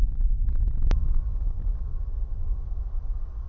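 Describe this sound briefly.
Airbus A320 airliner on final approach, its jet engine noise growing steadily louder as it nears.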